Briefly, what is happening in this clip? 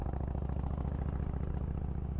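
Harley-Davidson Road King's V-twin engine running steadily under way, heard from the rider's seat with road noise around it.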